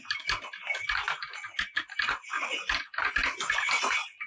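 Horse-drawn wooden cart going along a paved street: the horse's hooves clopping and the cart rattling, in irregular clicks and knocks several times a second.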